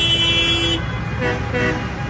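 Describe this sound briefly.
Tractor horns tooting as the decorated tractors pass.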